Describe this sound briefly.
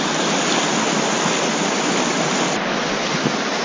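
Steady rush of fast river water over rapids, mixed with wind buffeting the microphone.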